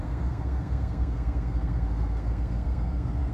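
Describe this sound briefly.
Florida East Coast Railway GE ES44C4 diesel locomotives, run with an LNG fuel tender, passing slowly with their engines running steadily.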